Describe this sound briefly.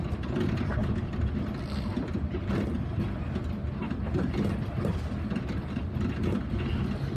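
Rubber-tyred people-mover train running along a concrete guideway, heard from inside the front cab: a steady rumble with frequent clicks and knocks as it passes over the guideway.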